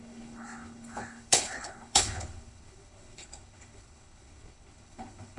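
A hand-held gas spark lighter clicks twice, the second time lighting a gas stove burner, which catches with a brief low rush. Later come a few light knocks as a pot is handled onto the grate.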